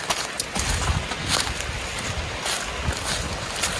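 Footsteps on dry leaf litter and patchy snow, an irregular run of rustles and small clicks, with one sharper click about one and a half seconds in.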